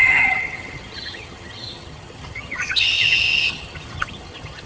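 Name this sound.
rooster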